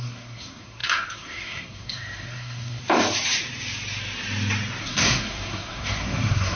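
A wooden cabinet door being handled, with two sharp knocks about two seconds apart. The first comes about halfway through, and a lighter knock comes before them.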